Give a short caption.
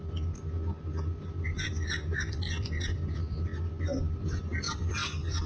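Spoon clicking and scraping in a glass dessert cup: a run of small quick clicks and scrapes over a steady low hum.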